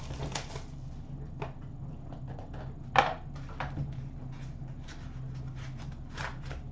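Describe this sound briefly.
A cardboard hockey card box being handled and opened: irregular scrapes, taps and rustles as the box slides out of its sleeve and the lid is lifted off, over a steady low hum.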